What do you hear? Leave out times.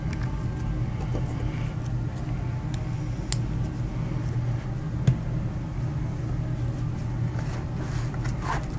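Gloved hands handling a cardboard trading-card box: scattered light taps and clicks.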